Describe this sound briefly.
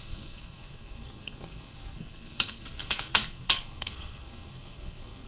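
Computer keyboard keystrokes.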